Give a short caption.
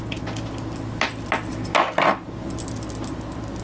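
Light clicks, taps and faint jingling from small makeup items being handled while concealer is applied.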